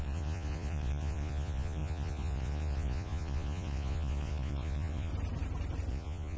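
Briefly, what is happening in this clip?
Air-cooled 2276cc VW flat-four with a W110 camshaft and dual Weber 40 IDF carburettors, running through Vintage Speed Classic Sport mufflers.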